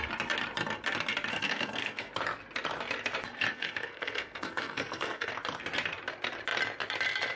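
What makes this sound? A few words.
marble run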